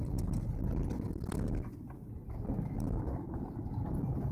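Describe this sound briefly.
A car driving on a rough dirt road, heard from inside the cabin: the engine and tyres rumble on the unpaved surface, with frequent small knocks and rattles from the bumps.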